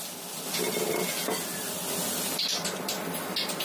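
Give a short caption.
Pieces of tofu sizzling in hot frying oil, with three sharp knocks of a utensil against the pan as they are lifted out.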